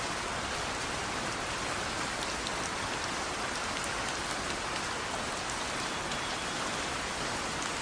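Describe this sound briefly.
Steady rain falling, an even hiss with scattered sharp ticks of single drops landing close by.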